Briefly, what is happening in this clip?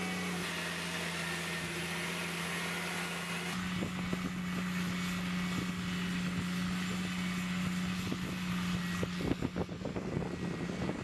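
Diesel engine of an RWF Bron 450 tracked drainage plow running steadily under load as it plows, with its tone shifting abruptly a few times.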